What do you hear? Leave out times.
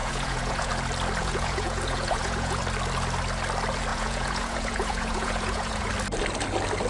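Partly frozen stream trickling and splashing steadily, with a few abrupt cuts between spots.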